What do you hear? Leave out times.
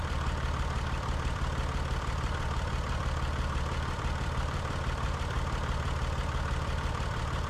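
Tractor engine idling steadily, with an even low throb.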